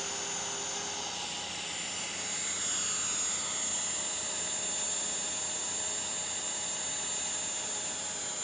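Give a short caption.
Align T-Rex 500 electric RC helicopter spooling up and climbing away.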